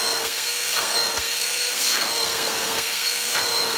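G-Tech handheld vacuum cleaner running steadily at full suction, a high motor whine over rushing air, as its power is tested. A few faint knocks come from it being handled.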